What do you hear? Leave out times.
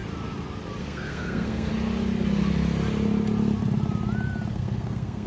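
Road traffic on a two-lane road: motor vehicles run past over a steady low rumble.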